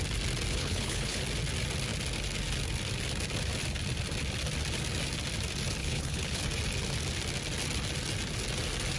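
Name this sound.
hail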